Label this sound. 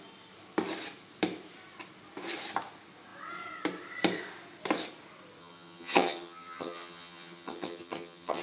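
spoon stirring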